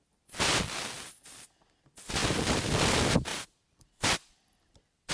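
Compressed air hissing out in four bursts, the third one short, as a Milton locking air chuck is pushed onto a Schrader valve stem and fails to seal: the chuck won't stay on the valve and air escapes around it.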